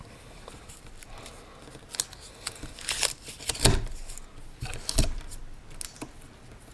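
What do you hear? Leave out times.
Wire strippers and pliers clicking and rattling as electrical wire is worked at a plastic outlet box, with scattered sharp clicks and knocks at uneven intervals.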